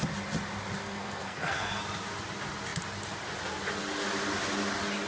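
A steady low hum, with faint rustling and a few light taps as a paper template is handled against a bulkhead.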